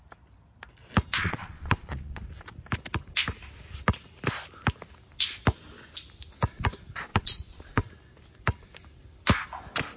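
A basketball being dribbled on an outdoor court: a run of sharp, irregular bounces, a few each second, starting after a short quiet moment. A low rumble comes in near the end.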